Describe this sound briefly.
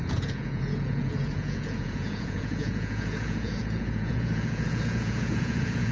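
Motor vehicle riding along a city street.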